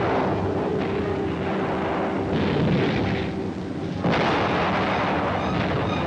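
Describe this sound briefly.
Heavy rumbling blasts over an orchestral film score.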